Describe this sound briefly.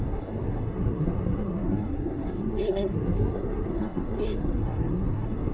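Very loud wind noise buffeting a helmet-mounted microphone at riding speed, over a motorcycle engine running steadily.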